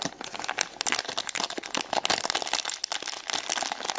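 A plastic Paw Patrol blind-bag packet crinkling as it is crumpled in the hands: a dense run of rapid crackles throughout.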